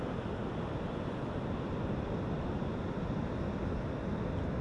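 Surf breaking on a sandy beach, a steady unbroken wash of noise, with wind buffeting the microphone and adding a low rumble.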